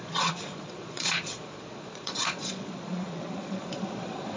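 Kitchen knife slicing through an onion and tapping the wooden cutting board: three crisp cuts about a second apart.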